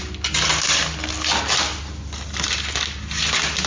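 Wrapping paper crinkling and tearing in several short rustling bursts as a whippet tugs at a wrapped present with its teeth.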